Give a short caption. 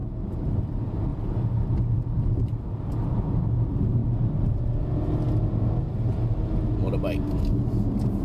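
Steady engine hum and road noise heard inside the cabin of a BMW F30 330i being driven gently, its automatic gearbox left to shift on its own.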